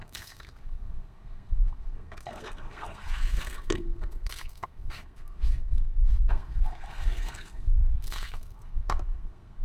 Soundscapes > Nature
Water Sounds, Koh Rong, Cambodia (May 7, 2019)
Field recording of gentle water sounds on the island of Koh Rong, Cambodia. Calm and peaceful ambiance.
peaceful, Rong, nature, Koh, ambient, calm, water, Cambodia